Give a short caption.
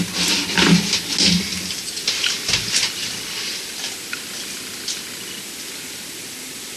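Small clicks and rattles of a glass hot sauce bottle, its cap and a wooden spoon being handled.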